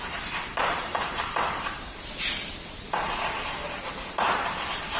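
Chalk writing on a blackboard: a series of sharp taps and short scraping strokes as the letters are formed, the loudest tap near the end.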